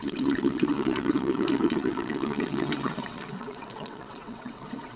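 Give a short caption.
Scuba diver breathing out through a regulator underwater.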